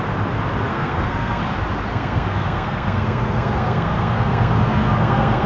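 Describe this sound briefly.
Road traffic passing: a continuous rush of tyre and engine noise.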